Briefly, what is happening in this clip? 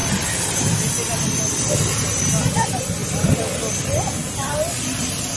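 Steady outdoor hiss with faint, indistinct voices in the background.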